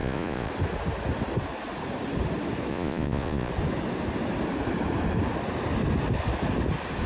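Gusty wind buffeting the microphone over the steady wash of North Sea surf, with a couple of harder gusts near the end.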